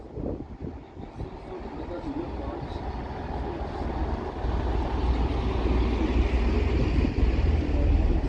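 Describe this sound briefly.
GWR Class 165 diesel multiple unit arriving at a platform.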